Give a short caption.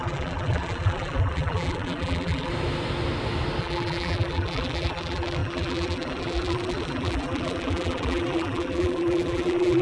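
Twin turbofan engines of a Boeing 777 running loud and steady during its landing rollout.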